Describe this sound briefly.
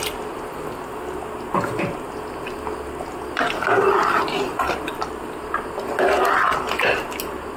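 Steel ladle stirring thick chicken gravy in an aluminium pot: wet slopping in three short bouts, with a few clinks of the ladle against the pot.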